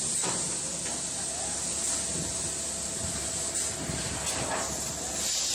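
Tube-rolling bender running as stainless steel tubing feeds through its rollers: a steady hiss of machine noise with a faint steady whine and a couple of brief metal scrapes.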